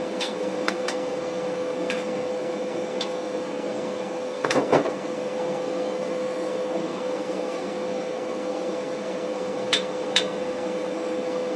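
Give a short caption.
Steady machine hum with one constant tone.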